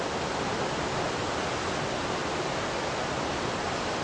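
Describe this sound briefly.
Steady, loud rush of muddy floodwater pouring out of a breached dam and draining its reservoir.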